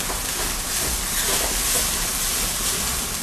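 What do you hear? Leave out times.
Onion, chilli, ginger and garlic frying gently in a wok as a spatula stirs and scrapes them round the pan. There are a few knocks of the spatula against the wok, each ringing briefly.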